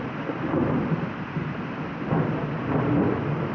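Heavy rain pouring steadily in a storm, with low rumbling surges that rise and fall every second or so.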